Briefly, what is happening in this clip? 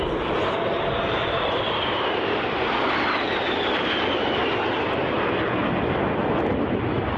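Loud, steady jet noise from a formation of four Boeing F/A-18F Super Hornets flying past, their twin turbofans running.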